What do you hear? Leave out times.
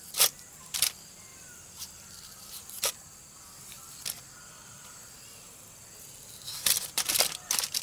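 Pieces of boiled potato being cut by hand and dropping into an aluminium-foil tray.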